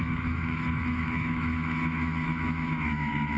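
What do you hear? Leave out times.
Tricopter's motors and propellers buzzing steadily in flight, picked up by the GoPro on board.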